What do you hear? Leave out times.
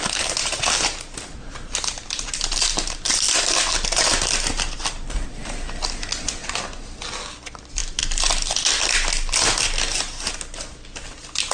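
Foil wrappers of Panini Contenders football card packs crinkling and tearing as they are ripped open by hand, in irregular spurts with quieter stretches between.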